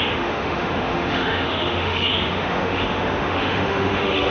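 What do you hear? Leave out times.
Birds chirping, many short high chirps scattered over a steady outdoor background noise.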